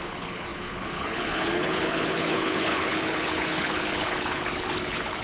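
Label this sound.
car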